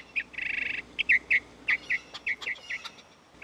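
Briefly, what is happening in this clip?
Lesser goldfinch singing.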